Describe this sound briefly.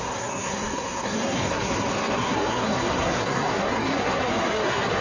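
Rushing water of a small rocky stream pouring through shallow rapids and little cascades between boulders.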